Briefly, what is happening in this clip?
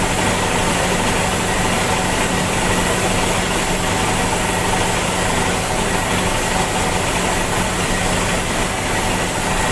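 Paint spray gun hissing steadily as it coats the vase, over a steady machine hum.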